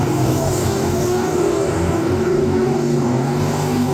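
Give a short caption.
Several stock car engines running together at racing speed, a loud, steady drone of overlapping engine notes with no break.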